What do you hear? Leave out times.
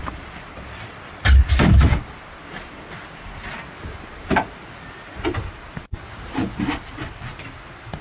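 Irregular knocks, clatters and rattles of bamboo and wood being handled and fitted into place.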